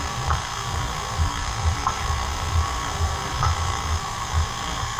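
Steady electrical buzz with a low throb pulsing two to three times a second and faint ticks about every one and a half seconds.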